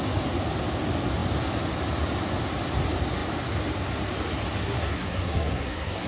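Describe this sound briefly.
Steady rush of small waves breaking on a sandy shore, mixed with wind on the microphone.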